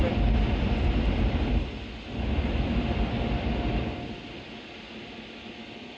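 Car wash air dryers blowing on the car, heard from inside the cabin: a loud low rushing in two surges that dies down about four seconds in.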